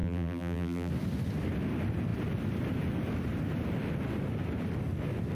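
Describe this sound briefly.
Heavy wind buffeting the microphone: a loud, steady low rumble with no clear engine note or separate knocks.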